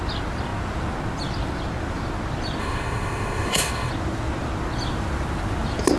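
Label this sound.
air rifle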